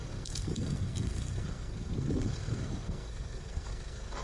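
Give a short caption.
Off-road 4x4 engines pulling at low speed over rough ground, with branches cracking and scraping against the body and tyres crunching over dirt and gravel.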